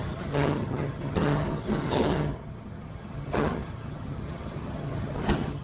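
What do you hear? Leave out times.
Dishes, pans and tubs clattering and knocking in a commercial dish pit.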